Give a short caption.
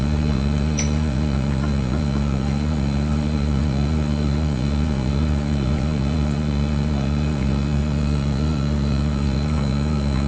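Steady low mechanical hum made of several constant tones, from a running motor or fan.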